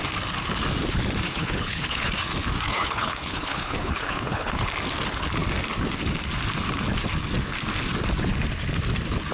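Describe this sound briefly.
Wind noise on the microphone over a mountain bike riding fast down a rough dirt and gravel trail: tyres crunching on the surface and the bike rattling over bumps, with many small clicks throughout.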